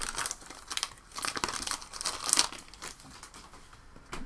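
Foil wrapper of a 2019 Upper Deck Marvel Flair trading-card pack being torn open and crinkled by hand, the cards pulled out. The crackling is busiest for the first two to three seconds, then thins to faint rustles.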